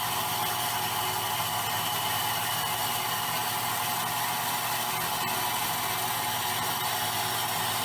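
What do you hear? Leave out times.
Horizontal metal-cutting bandsaw running steadily, its blade cutting down through a 1.5-inch square bar of mild steel.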